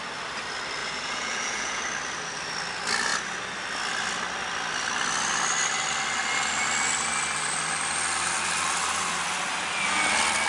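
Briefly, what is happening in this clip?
Cat 14M motor grader working, its diesel engine running under load.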